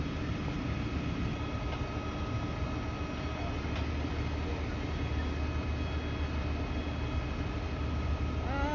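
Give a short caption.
Steady mechanical drone of running engines: an idling fire ladder truck close by, together with the ventilation fans run into the house, a low hum with faint steady whine tones over it.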